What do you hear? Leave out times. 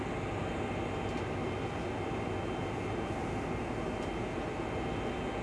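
Steady cabin noise inside a Boeing 747-400 on the ground before the takeoff roll: its Rolls-Royce RB211 engines and air conditioning running, with a few held tones over the hiss.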